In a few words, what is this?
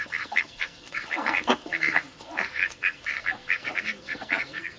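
duck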